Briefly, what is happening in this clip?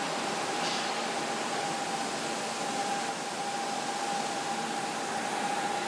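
Steady industrial din of a hot piercing mill for seamless steel tubes.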